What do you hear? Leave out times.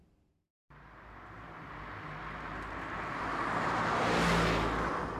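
A car passing by on the road.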